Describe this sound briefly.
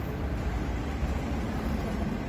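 Steady low rumble of city-street background noise, with no distinct event standing out.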